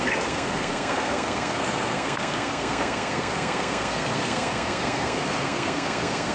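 Steady outdoor background noise with a few faint clicks and one sharper click about two and a half seconds in.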